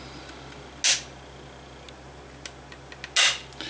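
Trigger mechanism of a CZ Scorpion EVO 3 S1 carbine being dry-worked by hand: two sharp clicks about two seconds apart, with a few faint ticks between them.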